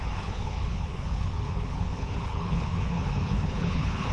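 Steady low rumble of wind buffeting the microphone, with a faint even hiss above it and no distinct events.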